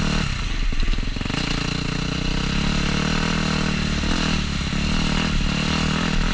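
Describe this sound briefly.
Dirt bike engine running as it is ridden around a dirt track, heard from a helmet camera, the revs rising and falling with the throttle.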